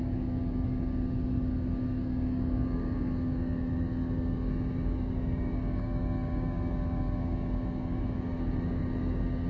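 Airbus A321's IAE V2500 turbofan engines heard from inside the cabin during the climb-out. The drone is steady, with one strong low hum and several fainter higher tones over rushing noise.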